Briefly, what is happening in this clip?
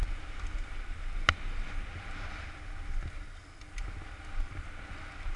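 Mountain bike descending a dirt trail, heard from a helmet-mounted camera: a steady low rumble of wind buffeting the microphone over tyre noise on dirt and loose stones, with scattered sharp clicks and knocks from the bike as it runs over bumps.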